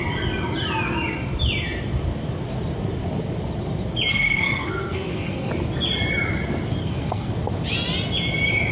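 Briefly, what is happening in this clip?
Small forest songbirds calling over a steady background hiss.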